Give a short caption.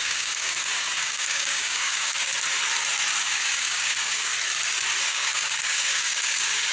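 N-gauge model trains running on plastic viaduct track: a steady rushing whir of wheels and motor with occasional clicks at rail joints. It grows louder as a Chuo Line E233 model passes close by, eases off.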